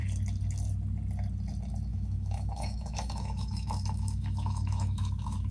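Hot water poured in a thin stream from a gooseneck kettle into a glass tea mug, a steady trickling splash whose pitch rises slightly as the pour goes on.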